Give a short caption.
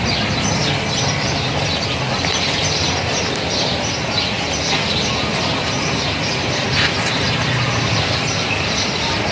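Small birds chirping and twittering over a low, steady background rumble.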